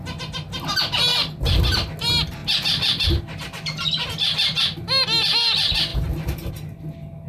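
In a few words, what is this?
zebra finch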